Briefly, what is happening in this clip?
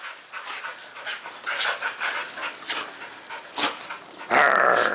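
Border collies vocalising in play.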